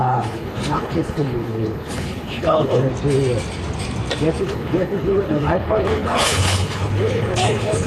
Wollankstraße, Berlin, Deutschland - Wollankstraße, Berlin - cosy talk about ancient times in front of a supermarket bread shop
Wollankstraße, Berlin - cosy talk about ancient times in front of a supermarket bread shop. Three elderly residents talk about the games they used to play outside on the streets when they were children. They conclude that increased road traffic may be one of the reasons why hopscotch, whip tops and kites are mostly outdated among children nowadays.
[I used the Hi-MD-recorder Sony MZ-NH900 with external microphone Beyerdynamic MCE 82]
Wollankstraße, Berlin - Gespräch über vergangene Zeiten, vor dem Bäcker des Supermarkts. Drei ältere Einwohner erinnern sich an die Spiele, die sie als Kinder draußen auf den Straßen spielten. Die heutigen Kinder tun ihnen leid: Sicher liege es auch am gestiegenen Verkehrsaufkommen, dass Hopse, Trieseln und Drachensteigen nun weitgehend der Vergangenheit angehören.
[Aufgenommen mit Hi-MD-recorder Sony MZ-NH900 und externem Mikrophon Beyerdynamic MCE 82]
Berlin, Germany, 13 October 2012